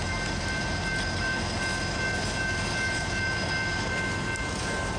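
Autorack freight cars rolling past close by: a steady rumble of steel wheels on rail, with a few thin, steady high-pitched ringing tones above it.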